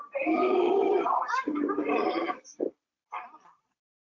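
Polar bear roaring, played back over computer audio: one long call with several pitches starting about half a second in and lasting about two seconds, then a short quieter call near the end.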